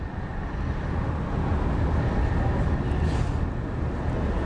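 Low, steady rumbling noise from a live outdoor news-camera microphone, mostly deep with a hiss above. It grows louder about half a second in and then holds.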